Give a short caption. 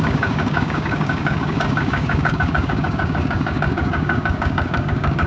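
Several two-wheel walking tractors with single-cylinder diesel engines chugging steadily as they pull loaded trailers past.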